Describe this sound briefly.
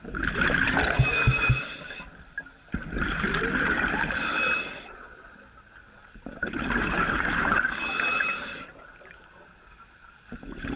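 Scuba diver breathing through a regulator underwater.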